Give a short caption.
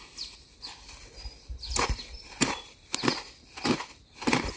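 A hand hoe chopping and scraping into dry soil and dead grass, in three runs of quick strokes with short pauses between.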